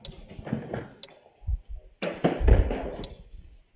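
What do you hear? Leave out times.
Close rustling and low knocking of objects being handled.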